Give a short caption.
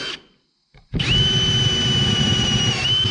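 Power drill with a twist bit boring through a small steel sheet-metal plate, enlarging spot-weld holes to a bigger size ready for plug welding.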